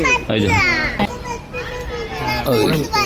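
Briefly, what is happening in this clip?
Children's voices calling and shouting, several short high calls that slide up and down in pitch.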